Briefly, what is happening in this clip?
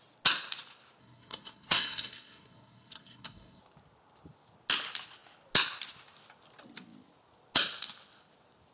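Rifle shots from .22 rimfire benchrest rifles on a firing line: about ten sharp cracks at irregular intervals, each with a short echo.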